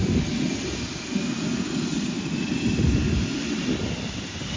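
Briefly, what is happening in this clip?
The four Allison T56 turboprop engines of a P-3K2 Orion run at taxi power: a steady, loud propeller drone with a high turbine whine that glides slowly upward at times.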